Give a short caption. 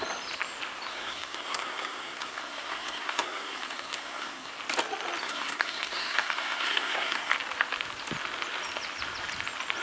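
Crunching on a gravel forest trail.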